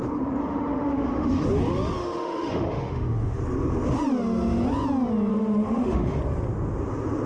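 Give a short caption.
FPV racing quadcopter's four brushless motors (HobbyWing 2207 1750kv) and props whining, the pitch rising and falling over and over with throttle.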